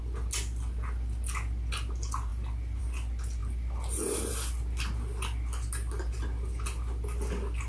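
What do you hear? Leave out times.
Close-up chewing and biting of grilled chicken and rice, with scattered small crunches and clicks of chopsticks on bowls, over a steady low hum.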